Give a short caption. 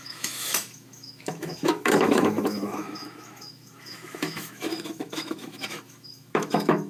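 A cricket chirping in a regular, steady rhythm, over clicks, knocks and rubbing from clear plastic cups and tubs being handled.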